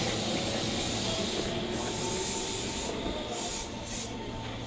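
Interior running noise of a Meitetsu 9500 series electric train: a steady rumble of wheels on rail with faint steady hums.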